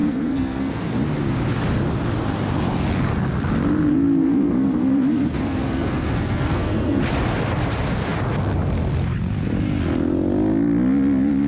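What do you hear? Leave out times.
Motocross bike engine revving up and dropping back over and over as the rider accelerates, shifts and brakes through the corners, heard on board from the rider's helmet with wind rush.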